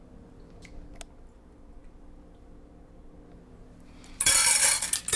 Goss - Grove, Boulder, CO, USA - Dinner Time